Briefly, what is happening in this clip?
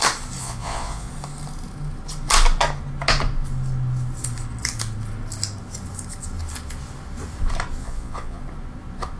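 Hockey trading cards and torn foil pack wrappers being handled: scattered sharp clicks and short rustles as cards are pulled and sorted.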